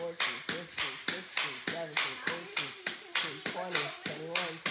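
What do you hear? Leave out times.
Pogo stick bouncing on a floor.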